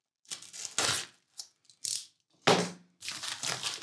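A small knife slitting a brown paper envelope, then the paper crinkling and tearing as it is pulled open by hand. The sound comes in several short bursts, the loudest about three seconds in.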